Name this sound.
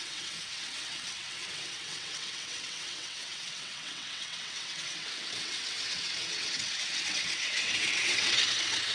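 toy train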